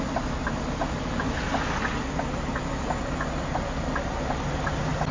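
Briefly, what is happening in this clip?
Scania R580's V8 diesel running steadily while hauling a heavy load, heard inside the cab as a constant rumble mixed with road noise.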